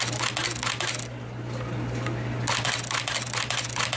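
Nikon D60 DSLR with its back cover off, its mirror and shutter firing in two rapid bursts of clicks, the first ending about a second in and the second starting near three seconds. The shutter runs through the bursts without sticking after its drive gear was cleaned with DeoxIT D5.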